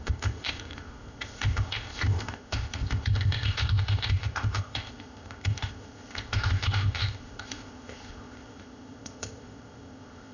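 Computer keyboard typing: quick runs of keystrokes, thinning out to a few separate taps over the last few seconds.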